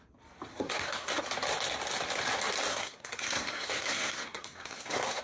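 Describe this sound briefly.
Brown kraft packing paper rustling and crinkling as it is pulled out of a cardboard box.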